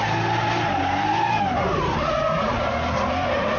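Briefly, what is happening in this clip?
Turbocharged JZ-series straight-six of a drifting Toyota Chaser JZX100, heard from inside the cabin, revving up and falling back again and again, over a steady rush of tires sliding and squealing.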